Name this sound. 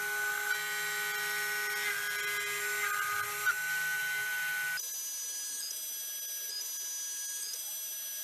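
CNC router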